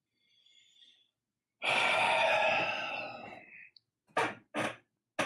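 A man's long, heavy sigh of exasperation, starting about one and a half seconds in and trailing off over about two seconds, followed by three short, sharp sounds near the end.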